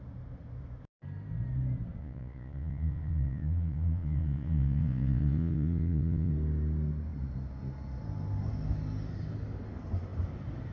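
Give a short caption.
Bombardier Flexity 2 tram's traction motors whining.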